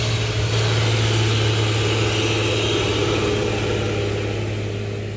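Mitsubishi Fuso 6x4 cargo truck's diesel engine running with a steady low drone as the truck drives slowly past close by, getting a little quieter near the end.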